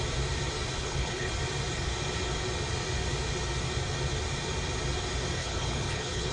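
Glassblower's bench torch flame burning with a steady rushing noise, unbroken as the glass tube is turned in it.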